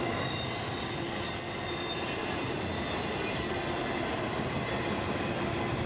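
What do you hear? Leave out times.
Freight train of autorack cars rolling past at speed, a steady loud rumble and rattle of wheels on rail with high, steady squealing tones from the wheels running through it.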